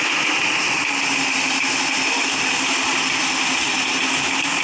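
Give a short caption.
Heavy truck engine idling steadily, its pitch dipping and recovering slightly a few times.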